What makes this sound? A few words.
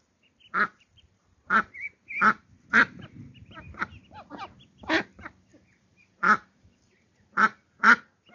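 duck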